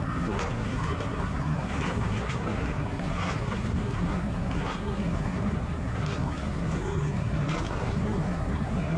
lemmer, vuurtorenweg: parkplatz - the city, the country & me: parking area vis-à-vis of a concrete factory
noise of the concrete factory, carillon, lapping waves, birds
the city, the country & me: june 20, 2011